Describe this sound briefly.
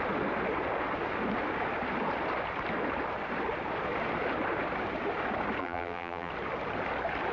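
Soundtrack effect of the open sea: a steady rush of waves and water.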